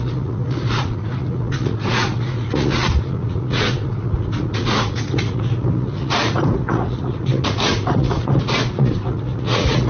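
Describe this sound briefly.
Foam inserts being pulled out of and pushed into a plastic hard rifle case: scattered soft scrapes, rustles and light knocks against the plastic shell. A low steady hum runs underneath.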